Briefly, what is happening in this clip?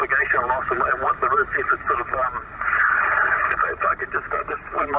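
Single-sideband voice of a distant station heard from the loudspeaker of a Yaesu FT-857D HF transceiver: continuous talk, thin and narrow-toned with band noise under it. The long New Zealand-to-UK path gives the signal a noticeable multipath echo.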